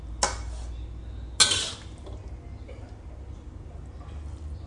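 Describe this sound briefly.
A spatula scraping against the wok while stir-fried jackfruit is turned, three short, loud strokes.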